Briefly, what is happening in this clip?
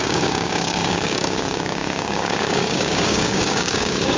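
Several racing riding lawn mowers running at speed around a dirt oval, their small engines blending into one steady engine noise that swells and eases slightly as they pass.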